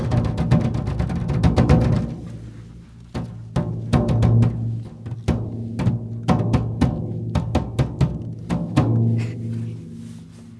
gotha, kjz big palais, projektraum "bild + ton" - lauschen beim trommelworkshop
trommelworkshop mit kindern im projektraum des medienprojektes "bild + ton"